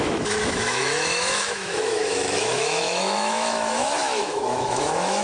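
Motorcycle-engined dune buggy accelerating away, its engine revving up in several rising runs through the gears, then holding a steady note near the end. The engine is misfiring, running on only three cylinders.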